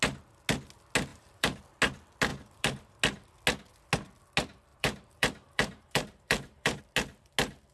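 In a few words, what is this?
hammer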